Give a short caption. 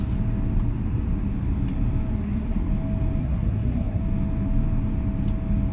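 Airliner cabin noise while taxiing after landing: a steady low rumble from the jet engines and airframe.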